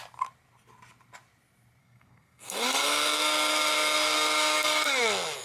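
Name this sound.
toy motor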